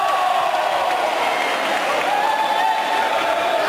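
Crowd of spectators cheering and shouting, with several raised voices held over a constant din.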